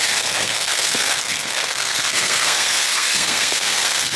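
Plastic bag rustling and crinkling continuously as hands handle it.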